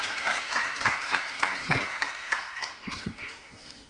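Audience applauding with many overlapping hand claps, thinning and fading out over the last couple of seconds.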